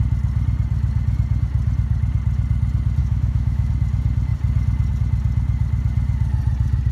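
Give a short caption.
Motorcycle engine running steadily as the bike is ridden along, heard from the rider's seat: a steady low engine sound with no break.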